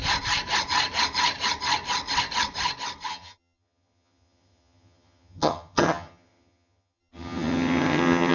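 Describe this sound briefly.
A hacksaw cutting a brass plate with quick, even strokes.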